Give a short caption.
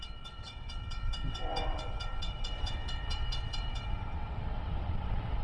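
Norfolk Southern freight locomotive sounding its multi-note air horn.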